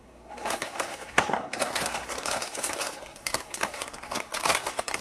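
Plastic chip bag crinkling and crackling as it is handled, starting about half a second in.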